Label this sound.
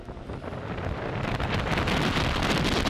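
race car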